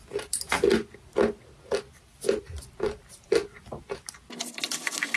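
A person chewing a peeled chestnut close to the microphone, soft crunches about twice a second. Near the end the chewing stops and gives way to fainter, quicker ticking and rustling.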